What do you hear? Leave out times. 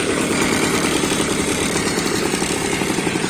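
Ryobi 38cc two-stroke backpack leaf blower engine running at idle, with a fast, even pulsing beat.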